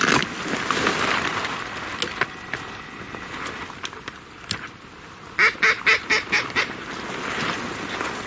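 Duck quacks: a short cluster near the start, a few single quacks, then a quick run of about six quacks about five and a half seconds in.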